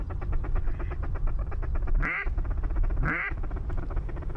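Waterfowl calling: a rapid chattering run of short notes, with two louder, longer calls about two and three seconds in.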